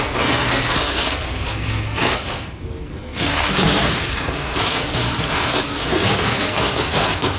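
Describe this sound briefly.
Bubble wrap and plastic packaging rustling and crinkling as it is handled and pulled away.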